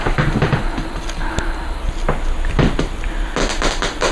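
Ice-hard snowballs matted on a dog's legs clicking and tapping against the vinyl kitchen floor and each other as it steps, in scattered knocks, then a quick run of about six clicks just before the end.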